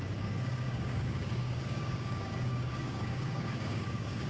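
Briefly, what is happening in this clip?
Diesel freight locomotives running.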